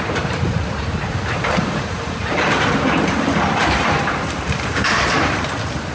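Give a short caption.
Excavators on a demolition site: diesel engines running with a steady low rumble, and rubble crashing and scraping under the buckets in short bursts.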